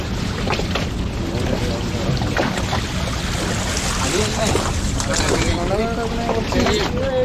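Steady wind rumble on the microphone aboard an open fishing boat, with a few sharp knocks and men's voices talking in the background from about halfway in.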